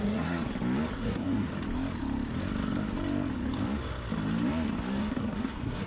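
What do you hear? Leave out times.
Enduro dirt bike engine revving up and down in short repeated bursts of throttle.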